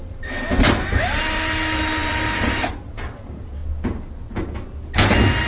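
Cordless drill/driver backing out two Phillips-head screws from a dryer's lint-filter housing. The motor starts with a sharp click and a short rise in pitch, runs steadily for about two and a half seconds, then stops. It starts again about five seconds in.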